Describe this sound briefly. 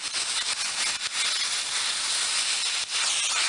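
Oxy-acetylene torch flame hissing steadily, held on a rock to melt it.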